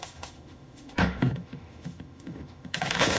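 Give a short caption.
Crackling and clicking of hair being brushed and handled close to the microphone.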